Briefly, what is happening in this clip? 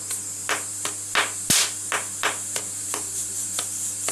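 High-voltage sparks from a TV flyback transformer with a voltage tripler (about 20 kV) snapping across pencil graphite shaded on paper. The sharp cracks come irregularly.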